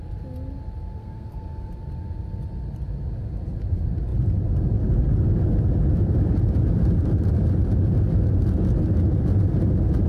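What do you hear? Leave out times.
Airbus A321 jet engines spooling up to takeoff thrust, heard from inside the cabin.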